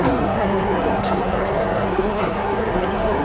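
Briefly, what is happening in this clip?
Steady machinery hum with a low drone and rough noise underneath, on a ship's deck; a few faint metallic clicks come through now and then.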